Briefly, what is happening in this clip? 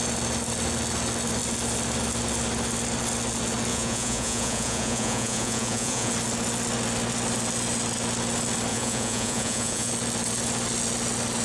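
Engines running steadily under the crackle of stick-welding arcs on steel pipe.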